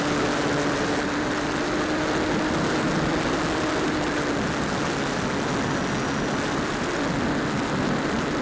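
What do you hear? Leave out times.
Electric motor and propeller of an RC foam airplane running steadily in flight, heard from a camera on the plane, a steady hum over a constant rushing noise.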